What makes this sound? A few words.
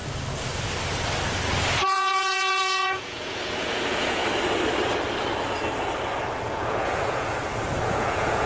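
diesel train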